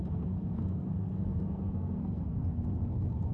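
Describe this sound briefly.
Caterpillar C13 ACERT diesel of a 2007 MCI D4500CL coach running under way, heard from inside the bus.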